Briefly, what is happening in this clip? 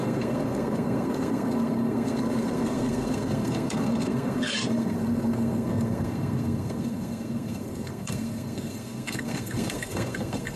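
Car cabin noise while driving.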